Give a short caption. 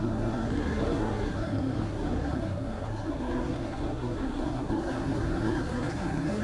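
Suzuki DR650's single-cylinder four-stroke engine running under way, its pitch rising and falling several times as the throttle opens and closes and gears change, over a steady rush of wind noise.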